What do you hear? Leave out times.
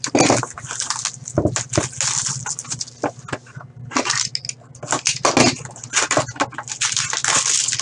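Foil trading-card packs crinkling and tearing open, with a cardboard box being opened and handled: irregular bursts of crackling and rustling, and a few sharp snaps.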